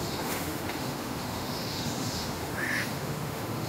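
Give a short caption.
Outdoor woodland ambience.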